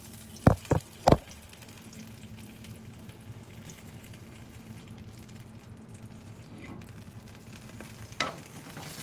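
Sausage frying in a pan, a steady sizzling hiss. Three sharp clicks come about half a second in and another near the end.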